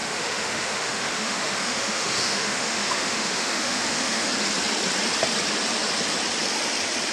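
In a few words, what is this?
stream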